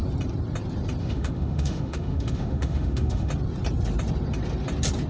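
Car driving in slow city traffic, heard from inside the cabin: a steady low engine and road rumble with faint light ticks every half second or so. A short hiss comes near the end.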